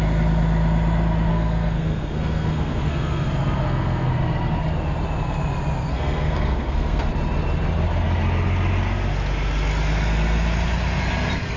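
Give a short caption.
Semi-truck diesel engine heard from inside the cab, pulling through the gears of a 13-speed manual transmission. Its pitch drops and builds again at each shift.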